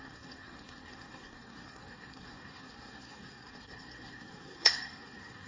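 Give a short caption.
Zucchini, carrots and onion simmering in olive oil and water in a stainless-steel pot, a steady bubbling.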